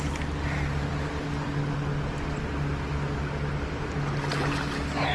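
An engine running steadily with an even low hum.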